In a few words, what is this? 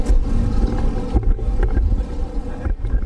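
race truck engine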